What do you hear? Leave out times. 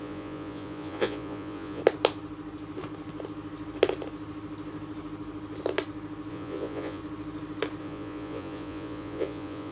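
Sharp, scattered cracks and crunches of baked clay pot pieces being snapped by hand and bitten, about a dozen over the stretch, over a steady low hum.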